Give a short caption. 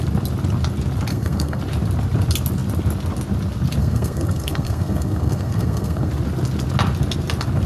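Wood fire burning under a cooking pot: a steady low rush of flames with scattered sharp crackles and pops.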